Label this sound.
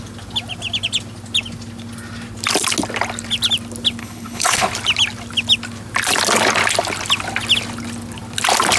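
duckling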